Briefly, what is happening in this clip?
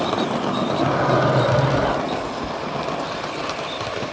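Ride-on miniature train, a scale K-28 locomotive pulling riding cars, rolling along backyard track: a steady rushing of wheels on rail.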